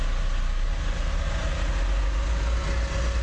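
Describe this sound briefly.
Scania G440 truck's 13-litre inline-six diesel running at low revs, heard from inside the cab as the truck creeps forward: a steady, deep rumble.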